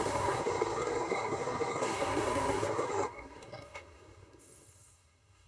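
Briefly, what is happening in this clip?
Nova DVR XP wood lathe's direct-drive motor starting with a short rising whine.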